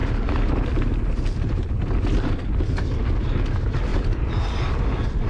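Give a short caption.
Wind buffeting an action camera's microphone and knobby tyres rolling over a rocky dirt trail on a Merida Big Trail 500 hardtail mountain bike. It makes a loud, steady low rumble with scattered short rattles and clicks from the bike.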